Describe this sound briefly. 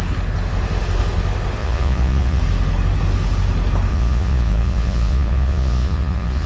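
Ford F350 Super Duty dually pickup's engine running as the truck manoeuvres.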